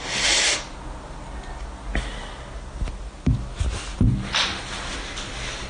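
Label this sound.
breath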